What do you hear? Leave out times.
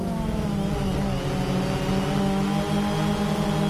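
Multirotor drone's motors and propellers humming steadily.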